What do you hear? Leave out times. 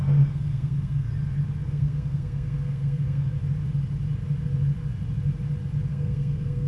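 Arriva Stadler GTW diesel-electric multiple unit running along the track.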